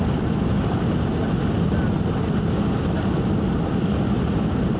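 Steady low rumble of road and tyre noise with engine hum, heard from inside a car's cabin while driving on a highway.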